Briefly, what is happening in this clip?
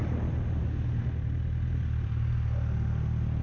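Sport motorcycle engine running under a rush of wind on the microphone.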